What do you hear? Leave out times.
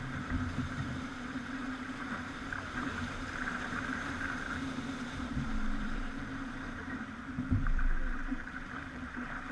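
Pogo 30 yacht under way.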